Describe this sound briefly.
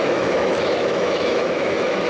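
Radio-controlled scale model trucks and construction machines driving on a dirt course: a steady mix of small motor and gear noise, with the murmur of a hall full of people behind it.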